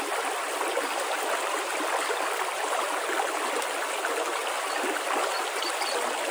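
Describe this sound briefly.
A shallow, rocky creek rippling over stones in a steady rush of water.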